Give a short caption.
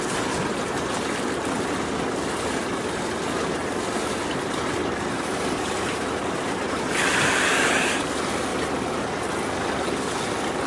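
Steady wash of harbour water lapping and sloshing.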